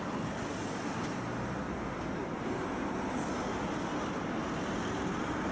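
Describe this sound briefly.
City tram running along its line, heard from on board: steady running noise from the tram mixed with cars passing on the road alongside.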